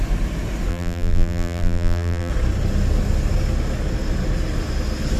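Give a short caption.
Tata 1512 truck driving and turning, heard from inside the cab: a steady low engine and road rumble.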